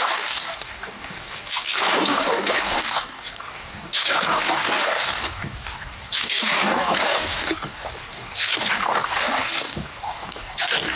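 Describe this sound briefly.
Kayak paddle strokes in calm river water.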